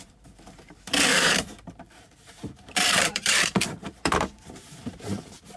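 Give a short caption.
Packing tape being pulled off a handheld tape gun onto a cardboard shipping box: two loud tape screeches.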